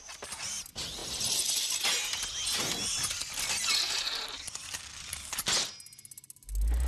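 Sound-design effects for Doctor Octopus's mechanical tentacle arms: dense metallic clinking, ratcheting and whooshing, with a heavy low boom near the end.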